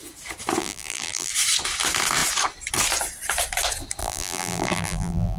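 Paper booklet and plastic Blu-ray case being handled: irregular rustling, crinkling and sharp clicks, stopping about five seconds in.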